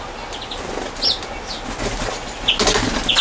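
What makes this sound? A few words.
songbird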